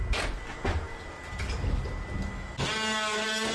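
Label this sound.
oscillating multi-tool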